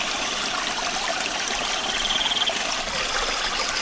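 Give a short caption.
Running water trickling steadily.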